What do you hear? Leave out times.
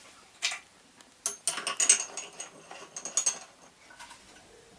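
Irregular clinks, taps and scrapes with short ringing tones as a frosted bulb is twisted into a metal wall light fixture's socket, hard glass and metal knocking together.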